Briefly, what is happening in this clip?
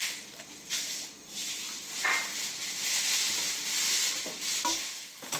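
Irregular clinks, knocks and clatters of dishes and cutlery being handled.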